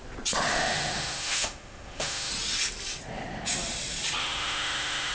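Dental air syringe hissing in three short bursts, each starting and stopping sharply, followed by a steadier hiss from about four seconds in.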